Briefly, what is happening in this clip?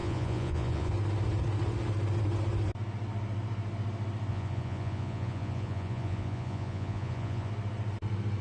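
A steady low mechanical hum with a constant pitch, dropping out briefly at a few edits.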